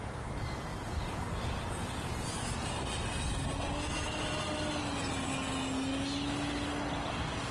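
Electric RC model airplane flying past, its Power 32 brushless motor and 11x10 APC propeller giving a steady whine. The whine comes in about two and a half seconds in, grows louder, wavers slightly in pitch, and fades out about seven and a half seconds in.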